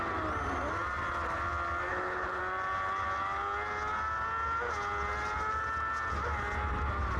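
Crosskart engine under racing throttle, heard from the kart's onboard camera. Its pitch dips about half a second in, climbs again, and changes abruptly twice in the second half.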